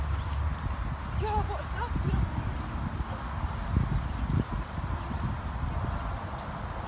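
Low rumble of wind on the microphone, with a few soft thumps and a short high call-like sound about one and a half seconds in.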